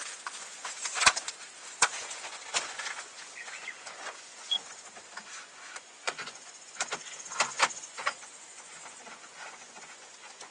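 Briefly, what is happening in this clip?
Car-side awning being set up by hand: the rolled fabric rustles and flaps as it is pulled out and raised, while its metal poles and fittings click and clack irregularly, with a few sharp knocks.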